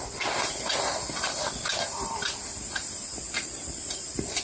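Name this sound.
clicks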